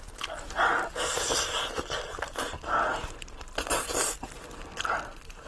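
Mouth sounds of biting and chewing braised pig's trotters, coming in separate bursts about once a second.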